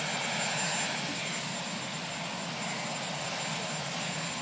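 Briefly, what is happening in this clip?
Marine One, a Sikorsky VH-3D Sea King helicopter, running on the ground: a steady rushing engine noise with a thin, high, unchanging whine.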